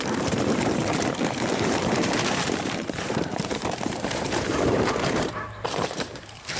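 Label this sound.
charcoal and newspaper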